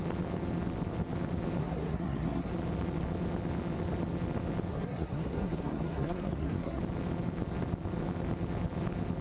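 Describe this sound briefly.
Drone's motors and propellers running steadily at a hover, close to the microphone: a loud, even whine at an unchanging pitch over a rush of air.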